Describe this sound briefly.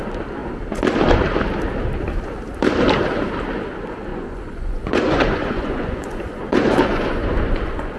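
Fireworks going off.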